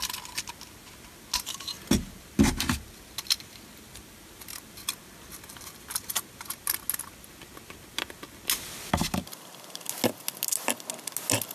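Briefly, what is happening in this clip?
3D-printed plastic hex tiles and pins clicking and knocking as they are handled, pulled apart and set down: scattered sharp clicks in clusters with pauses between.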